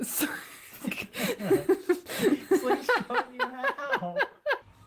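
A person laughing in quick repeated bursts that rise and fall in pitch, stopping abruptly near the end.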